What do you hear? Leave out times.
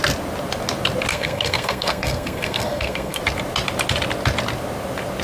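Typing on a computer keyboard: sharp keystrokes in irregular bursts.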